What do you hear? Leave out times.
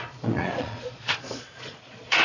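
Maytag top-load washer being pushed and slid back into place: scraping as the cabinet moves, with scattered irregular knocks and bumps as it is shoved and handled.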